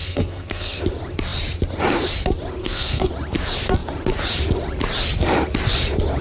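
Hand stick pump inflating an inflatable stand-up paddleboard: a steady run of pump strokes, each a hiss of air with sharp clicks from the pump. The board is near full size and pressure is just beginning to build, so the strokes are meeting resistance.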